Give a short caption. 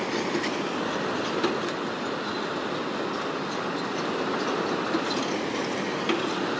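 Steel tracks of a hydraulic excavator clanking and squealing as it drives across concrete riverbed-protection blocks, over the steady rush of river water, with a few sharp metallic knocks.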